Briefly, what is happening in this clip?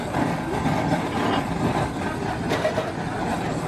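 Handheld gas blowtorch burning with a steady, loud hiss of flame as it sears a raw squid on a wire grill.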